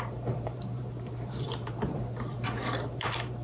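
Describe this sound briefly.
Plastic Lego pieces being handled and sorted by hand: scattered light clicks and small rattles.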